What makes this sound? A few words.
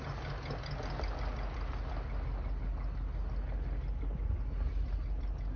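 wind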